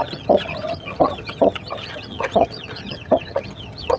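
Broody hen clucking softly in short, low, irregular notes, while her newly hatched chicks peep continuously in quick, high, falling cheeps.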